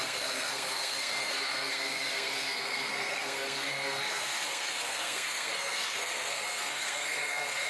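Small motorcycle engines running steadily at speed, with heavy wind noise rushing over the microphone of a moving bike.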